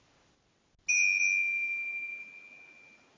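A small bell or chime struck once about a second in: a single clear, high ring that fades away over about two seconds. It marks the end of the final relaxation.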